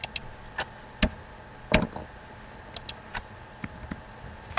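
Irregular clicking of a computer mouse and keyboard: a quick run of four clicks at the start, then about ten scattered clicks, with a louder knock about one and a half seconds in.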